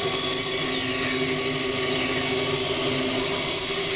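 Woodworking bandsaw running with a steady hum while its blade cuts through a wooden board fed by hand.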